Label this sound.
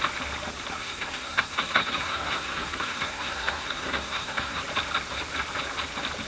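water lapping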